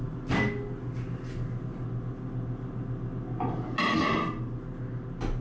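A dish being handled at the microwave: a light click a little under half a second in, then a loud clink and clatter about three and a half seconds in that rings briefly.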